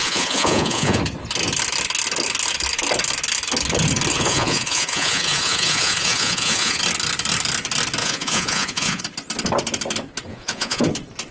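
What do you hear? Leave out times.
Boat trailer hand winch ratcheting steadily as the aluminium jon boat is cranked up onto the trailer.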